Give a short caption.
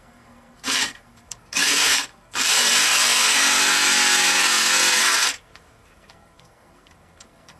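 Battery-powered pumpkin-carving tool running as it cuts into a pumpkin: two short bursts.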